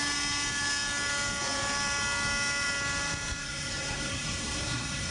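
Raptor radio-controlled helicopter running at flight power, a steady high-pitched whine with many overtones, as it lifts off and flies out.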